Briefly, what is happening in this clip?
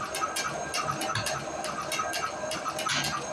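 Dot-matrix printer printing slowly: a quiet run of rapid small clicks and ticks from the impact print head.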